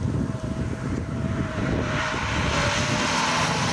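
Subaru BRZ's 2.0-litre flat-four boxer engine running on track, a loud steady engine note that rises slightly in pitch over the first two seconds, with a rough, noisy low end.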